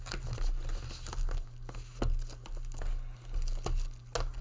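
Plastic crinkling and rustling as Blu-ray cases are picked up and handled, with a few dull knocks and a couple of sharp clicks near the end.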